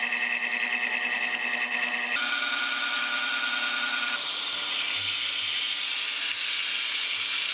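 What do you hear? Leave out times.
Wood lathe spinning a segmented wood vase blank while it is sanded by hand inside, a loud steady sanding noise over the lathe's whine.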